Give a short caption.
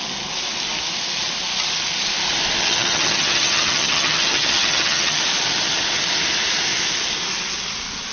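Chicken and vegetables sizzling on a Coleman propane camp grill.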